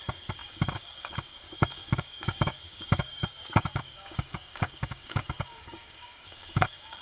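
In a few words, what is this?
knocks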